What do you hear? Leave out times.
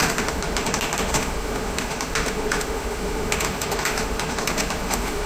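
Typing on a computer keyboard, faint irregular runs of keystroke clicks, over a steady faint hum.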